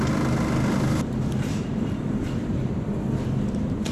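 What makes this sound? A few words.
shopping cart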